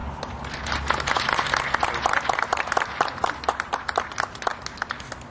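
A small crowd applauding: the clapping builds about half a second in, is densest through the middle, and thins out toward the end.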